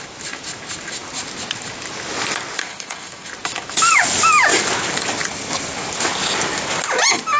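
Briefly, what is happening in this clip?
Dry hay and straw rustling and crackling as a woodchuck shifts about in its nest, in many small clicks over a hiss.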